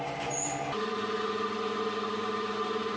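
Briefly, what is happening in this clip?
Incubator fan motor running with a steady hum.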